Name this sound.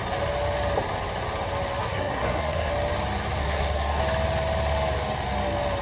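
car engine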